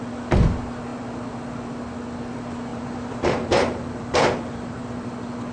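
A car door slams shut once, and about three seconds later come three knocks on a door, the last a little after the first two. A steady low hum runs underneath.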